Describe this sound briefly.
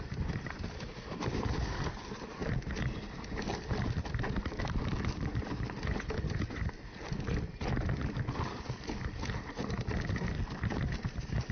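Mountain bike descending a rough dirt trail: tyres rolling over dirt and dry leaves, with irregular knocks and rattles from the bike over bumps.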